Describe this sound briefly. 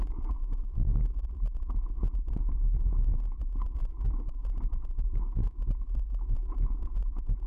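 Wind rumbling on the microphone of a camera riding along on a mountain bike on a dirt singletrack, with frequent knocks and rattles from bumps in the trail.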